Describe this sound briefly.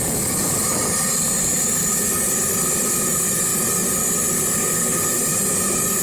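Engine of a 1949 Bolinder-Munktell BM20 tractor running at a steady speed, an even mechanical clatter and hiss without change.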